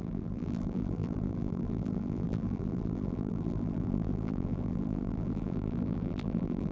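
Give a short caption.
Steady low drone inside an Airbus A330 airliner's passenger cabin in cruise: airflow and Rolls-Royce Trent 700 engine noise, with a steady hum and a few faint ticks.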